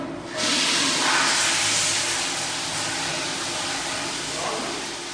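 Toilet in a public restroom flushing: a loud rushing whoosh that starts suddenly under half a second in and slowly tapers off.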